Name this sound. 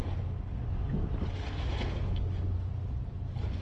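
wind and water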